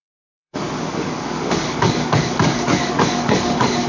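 Motorised treadmill running, its motor and belt humming with a faint steady whine, cutting in abruptly just under a second in. From about two seconds in, sprinting footfalls strike the treadmill deck about three times a second.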